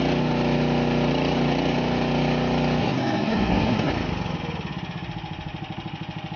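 The 9 hp petrol engine of a Jansen RD-500 hydrostatic tracked mini dumper running at high revs, then throttled back about four seconds in to a lower, evenly pulsing idle.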